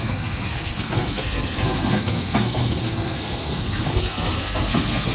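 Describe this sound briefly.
Automatic wedge anchor bolt, clip, washer and nut assembly machine running: a steady hissing machine noise with many small metallic clicks and rattles of parts, over a low hum.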